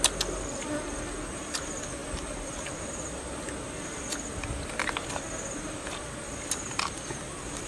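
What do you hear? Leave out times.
Insects calling steadily in the background.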